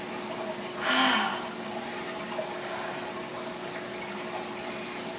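A person breathing hard between exercise sets: one loud, breathy exhale about half a second in and a weaker one near the end, over a steady low hum.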